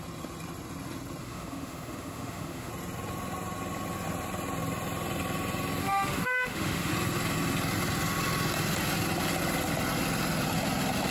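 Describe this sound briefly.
Miniature-railway diesel locomotive running as it approaches, its engine getting louder.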